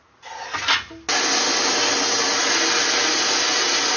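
A few rubbing and knocking handling sounds, then about a second and a half in a sandblast gun inside a blast cabinet starts with a sudden, loud, steady hiss of air and abrasive, blasting rust off a steel brake dust shield.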